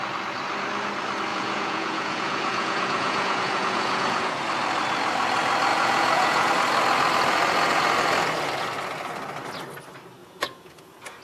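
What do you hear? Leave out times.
John Deere tractor's diesel engine running as the tractor drives up, growing steadily louder as it nears.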